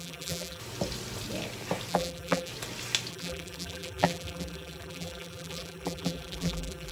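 Chopped garlic sizzling softly in hot oil in a nonstick wok. A wooden spatula stirs it, with irregular taps and scrapes against the pan every half second to a second.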